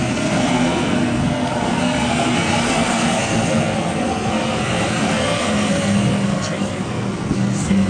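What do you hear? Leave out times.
Sydney Trains Waratah Series 1 electric train pulling into the platform and slowing to a stop: a steady electrical hum under a motor whine that falls in pitch as it slows.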